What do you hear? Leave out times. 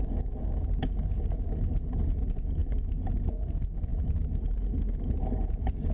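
Wind buffeting the microphone: a steady, heavy rumble with no break.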